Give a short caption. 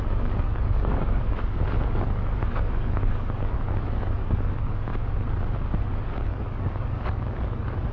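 Steady hiss and low hum of an old optical film soundtrack.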